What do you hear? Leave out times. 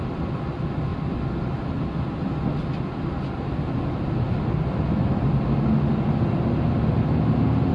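Diesel railcar running on the line, heard from inside the passenger cabin: a steady engine drone over the rolling rumble of the wheels on the rails.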